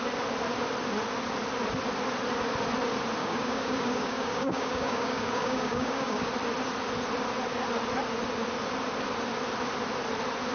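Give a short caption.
Steady, dense buzzing hum of a huge Apis mellifera honeybee swarm in flight as it settles onto and moves into a wooden hive box. Three brief ticks stand out over the hum.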